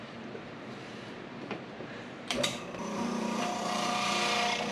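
Small electric food grinder (a 'maquinita') used to grind peeled yautía: after a sharp knock about two and a half seconds in, its motor starts and runs steadily with a whine.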